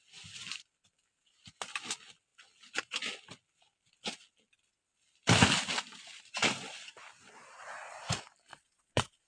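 Digging around a sâm cau plant's root in forest soil and leaf litter: scattered bursts of scraping, rustling and tearing, with a longer stretch of scraping past the middle and a few sharp clicks near the end.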